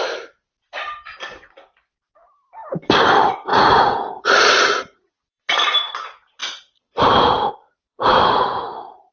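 A man's hard, effortful breathing while straining through a set of heavy dumbbell curls: about eight forceful breaths in and out, the loudest a quick run of three near the middle.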